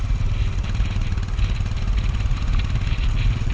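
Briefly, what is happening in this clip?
Royal Enfield Bullet Electra 350 twin-spark single-cylinder engine running as the motorcycle rides along a rough lane.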